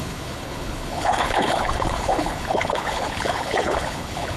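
Water splashing and lapping against a small skiff's hull, with a run of short, irregular splashes and knocks starting about a second in.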